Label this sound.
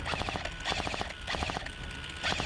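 airsoft gun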